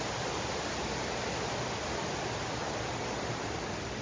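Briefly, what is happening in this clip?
Steady rushing of water cascading down the walls of the 9/11 Memorial reflecting pool into the basin.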